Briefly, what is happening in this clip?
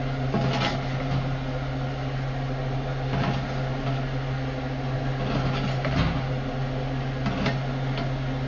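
Steady low hum of the oven running.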